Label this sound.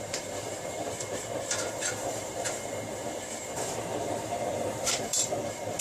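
hammer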